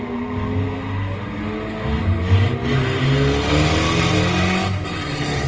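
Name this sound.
car engine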